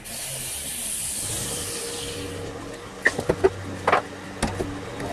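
Electric bench grinder running with a steady motor hum, a hiss in the first half, and a few sharp clicks and short squeaks around the middle.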